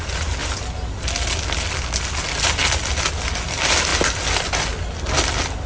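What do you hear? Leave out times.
Plastic shipping pouch and bubble-wrapped package being handled and torn open: continuous crinkling with many short, sharp crackles, over a steady low rumble.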